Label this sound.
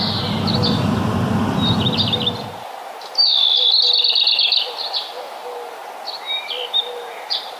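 bird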